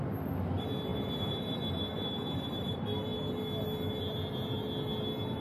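Downtown street ambience: steady traffic noise, with a thin steady whine from about half a second in until near the end.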